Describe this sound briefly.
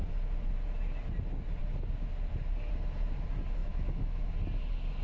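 Steady engine and road noise heard from inside the cabin of a moving non-AC bus, a continuous low rumble.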